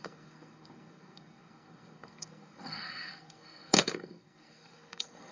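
Handling noises from working with refrigeration gauge hoses and gear: a few light clicks, a short rustle about three seconds in, and one sharp, loud knock about four seconds in.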